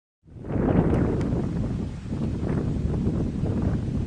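Wind rumbling on the microphone outdoors: a steady low, noisy rush that fades in about half a second in after a moment of silence.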